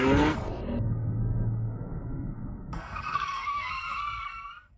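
BMW M4 drifting: the engine revs up with a rising note, then the tyres squeal in a wavering howl for about two seconds.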